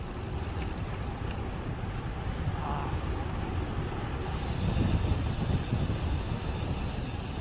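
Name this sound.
wind noise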